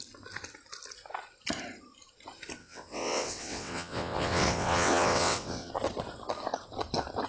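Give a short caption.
Close-miked chewing and wet mouth sounds of a man eating roast chicken with his fingers, with scattered sharp clicks and short bursts of louder chewing.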